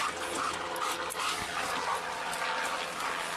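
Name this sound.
dog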